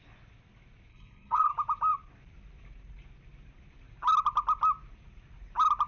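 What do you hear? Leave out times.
Zebra dove cooing.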